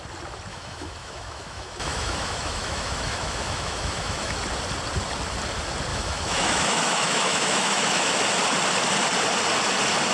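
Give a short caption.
River water rushing over rocks, a steady roar.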